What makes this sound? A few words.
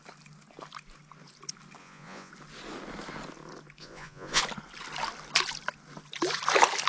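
water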